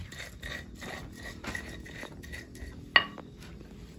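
Pestle grinding a wet spice paste in a mortar (Indonesian cobek and ulekan): rhythmic scraping and crushing strokes, about four a second. About three seconds in there is one sharp clink, the loudest sound.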